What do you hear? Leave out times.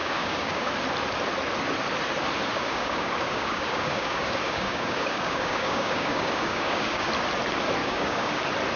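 Flowing river floodwater, a steady, even rush of moving water.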